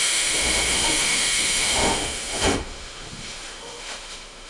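Loud hiss of compressed air let out by an Odakyu 1000 series train's pneumatic equipment. It cuts in suddenly, runs about three seconds and ends with a thump, leaving the car's low background.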